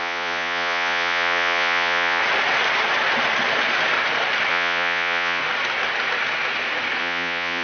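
00 gauge model train of Pullman coaches running along the track: a steady hissing rush, swelling about half a second in and easing off near the end.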